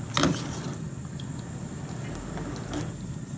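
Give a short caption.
A metal ladle stirs and scoops through a steaming pot of soup, with the liquid sloshing.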